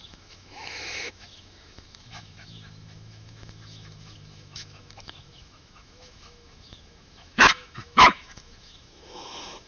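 German shepherd puppy barking twice, two short, loud barks about half a second apart, some seven and a half seconds in.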